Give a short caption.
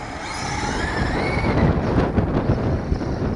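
1:8 scale RC rally car with a brushless electric motor, whining up and down in pitch as it speeds up and slows down on asphalt, with wind noise on the microphone.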